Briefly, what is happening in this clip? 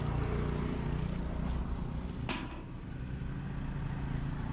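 A steady low engine rumble.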